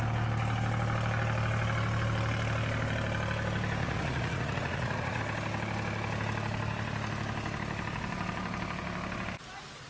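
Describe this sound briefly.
Boat engine running steadily with a low hum, over water rushing through a sluice gate.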